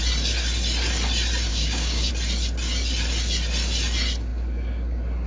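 Thick white gravy being stirred and scraped with a spatula in a stainless steel skillet, a steady soft rasping that falls away about four seconds in.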